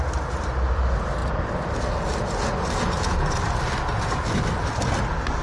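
Steady outdoor noise with a low rumble, broken by scattered light knocks and taps.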